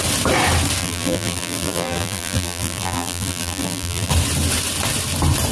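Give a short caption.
Wooden spatula stirring and scraping fried rice around a honeycomb-textured stainless-steel wok in repeated strokes, over a steady frying sizzle.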